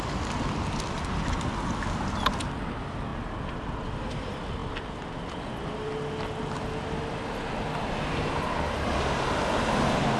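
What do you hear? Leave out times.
City street traffic noise with an uneven low rumble of wind on the microphone of a moving bicycle.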